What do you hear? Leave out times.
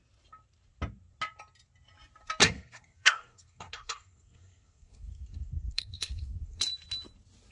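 Cordless impact wrench hammering, driving the scissor jack's screw.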